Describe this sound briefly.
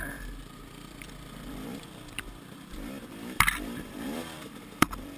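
Dirt bike engine running at varying throttle along a tight woods trail, revving up and down.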